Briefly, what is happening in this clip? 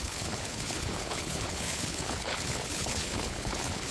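Footsteps climbing stone steps, with irregular crackly rustling close to the microphone over a steady hiss.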